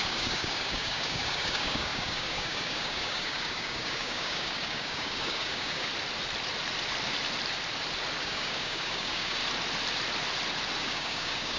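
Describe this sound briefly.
Fast floodwater rushing and churning past in a strong current, a steady rushing hiss.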